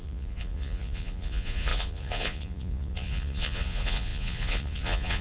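Scissors cutting through a plastic padded bubble mailer in irregular short snips, with the plastic crinkling as it is cut and handled.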